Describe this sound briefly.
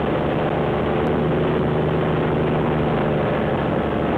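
Diesel engine of a loaded Peterbilt log truck running steadily through loud exhaust stacks as the truck rolls down a gravel logging road. The engine note holds nearly constant, with small shifts in pitch.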